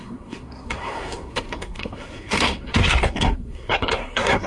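A door being handled: a run of small clicks and knocks, then a louder clatter of knocks about two and a half seconds in, and a sharp knock near the end.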